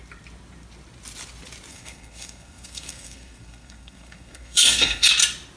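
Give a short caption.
Engine main bearing caps being set onto their studs in the block, metal on metal.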